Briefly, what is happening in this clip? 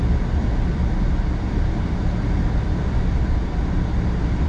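A steady, deep rumble, loudest in the bass, with no change throughout.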